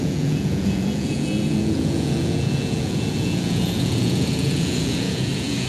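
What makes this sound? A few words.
motorcycles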